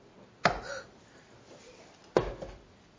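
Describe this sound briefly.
A heavy knife hacking into the thick husk of a green tender coconut.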